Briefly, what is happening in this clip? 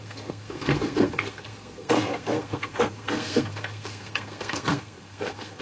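Plastic and aluminium shower-curtain track being handled overhead: irregular clicks, taps and rubbing as the curtain's studs are worked into the top track and the track is shifted into place.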